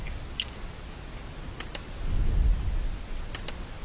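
A few faint computer mouse clicks, about two seconds in and again near the end, over quiet room tone.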